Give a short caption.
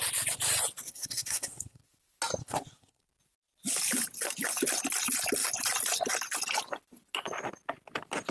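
Uncooked rice poured from a plastic bag into a metal cooking pot.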